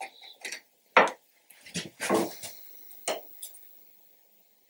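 Marking knife scoring a knife wall into wood along a metal square: a series of about eight short scratching strokes, the longest near the middle.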